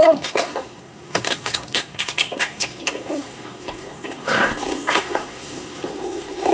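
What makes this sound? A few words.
baby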